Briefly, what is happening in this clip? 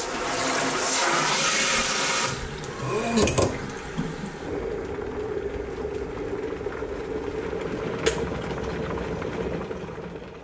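Water pouring and splashing into a stainless steel kitchen sink as the sink is washed and sanitized. It runs in several stretches.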